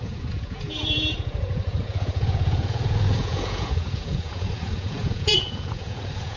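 Honda motorcycle engine running at low road speed, with a short horn beep about half a second in and a brief second toot later.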